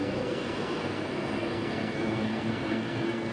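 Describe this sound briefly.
A Class 390 Pendolino electric multiple unit pulling away and passing close by, gradually getting louder. Its traction motors whine with several tones that slowly rise in pitch as it gathers speed, over the steady rumble of wheels on rail.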